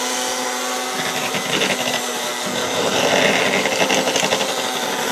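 Electric hand mixer running steadily, its beaters churning through mashed potatoes in a stainless steel pot, with a rougher churning sound in the middle stretch.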